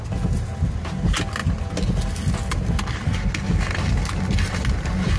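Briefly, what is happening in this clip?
Clear plastic blister pack being pried and crinkled open by hand, with many scattered sharp crackles and clicks, over a steady low rumble.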